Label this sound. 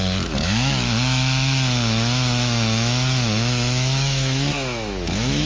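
chainsaw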